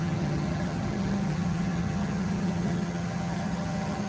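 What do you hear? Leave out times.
Diesel railcar running under power while pulling away from a station, its engine drone heard from on board with a steady low hum.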